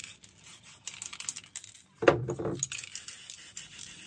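Aerosol spray paint can hissing in short sprays, then a louder metallic rattle from the can about two seconds in, typical of the mixing ball knocking inside.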